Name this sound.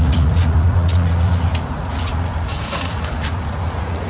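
grill tongs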